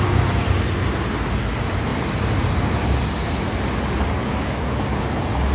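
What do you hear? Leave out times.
Steady road traffic noise of passing cars, with wind buffeting the microphone in the first moment.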